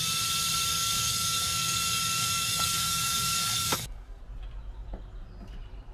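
Electric heat gun switched on, its fan motor whining up to a steady pitch within a fraction of a second and blowing steadily with a strong hiss for about four seconds, then cut off abruptly. It is shrinking the heat-shrink on a crimped wire connector.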